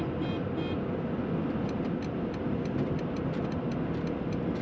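Steady road and engine rumble inside a vehicle cab cruising at motorway speed, alongside a passing lorry. A quick run of short high beeps sounds in the first second, then faint scattered ticks.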